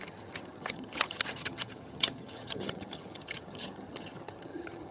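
A strip of paper being folded and handled by hand, crinkling and crackling in many small, irregular clicks, the sharpest about two seconds in.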